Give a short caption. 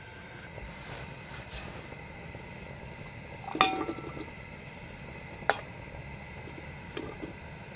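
Light clinks and knocks of a metal measuring cup, a bottle and utensils against an enamel pot as seasonings and spices are added.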